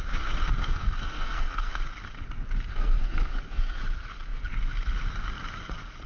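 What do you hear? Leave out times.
Skis scraping and carving over hard-packed snow during a downhill run, mixed with wind rumbling on the microphone.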